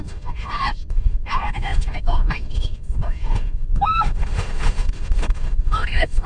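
Voices exclaiming over a steady low wind rumble on the microphone, with a splash of water about four seconds in as the rider tips off a boogie board.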